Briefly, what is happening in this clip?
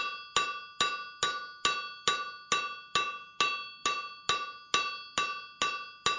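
Hand hammer forging a hot file into a flint striker on an anvil.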